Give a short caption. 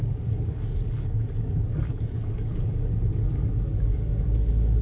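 Car's engine and road rumble heard from inside the cabin while driving.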